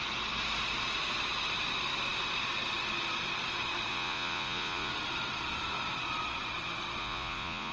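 1942 Cincinnati No. 2 tool and cutter grinder running with a steady whir that slowly gets quieter.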